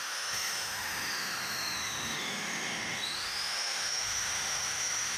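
Angle grinder with a thin cut-off wheel running at a high whine on a motorcycle frame. Its pitch sags slowly as the wheel is loaded into the metal, then climbs quickly back to full speed about three seconds in as the load comes off.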